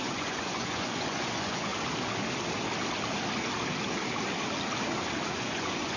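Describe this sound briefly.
Floodwater running steadily in a loud, even rush of water.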